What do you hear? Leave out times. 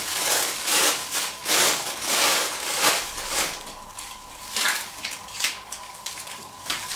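Plastic grocery bags rustling and crinkling as ginger and green onions are taken out of them, with a few sharp knocks of things being handled on the counter.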